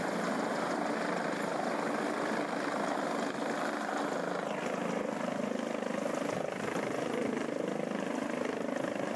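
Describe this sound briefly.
Medical helicopter descending and touching down, its rotor and engines running loud and steady with a steady high whine over the rotor noise.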